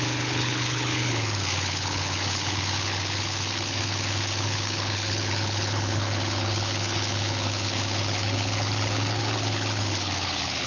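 Tractor engine running steadily, its pitch dropping a little about one and a half seconds in and again near the end.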